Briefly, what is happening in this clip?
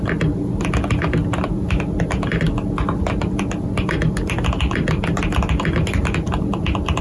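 Steady, fast typing on a Mizar 60 60% mechanical keyboard fitted with Gateron Yellow linear switches, with KTT Sea Salt Lemon switches on the outer keys and a Koala switch under the space bar: a dense, uneven stream of key clacks. Its owner thinks it sounds weird.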